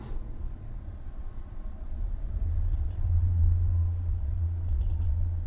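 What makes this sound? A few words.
mouse click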